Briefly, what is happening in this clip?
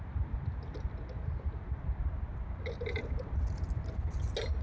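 Squirrels scrambling about a seed-strewn feeding spot right at the microphone.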